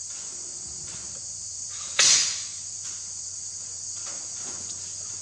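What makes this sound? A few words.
metal tool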